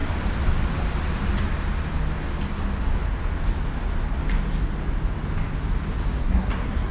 Passage von Altstadt zu Tonhalle und Hofgarten unter Aufffahrt zur Oberkasseler Brücke, nachmittags - Schritte, Aufzugsgeräusche, Strassenbahnüberfahrt, Verkehr
soundmap nrw: social ambiences/ listen to the people - in & outdoor nearfield recordings